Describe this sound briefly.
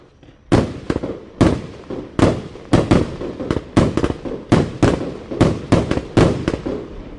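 Red Wire Ghost Machine 108-shot compound firework cake firing.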